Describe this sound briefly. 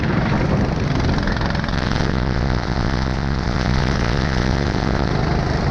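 Go-kart engine heard from onboard while racing, its pitch rising and falling as the throttle comes on and off through the corners.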